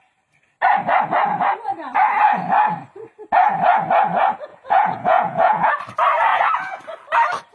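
Dog barking in fast, almost continuous runs of quick barks, starting about half a second in and breaking off briefly a couple of times.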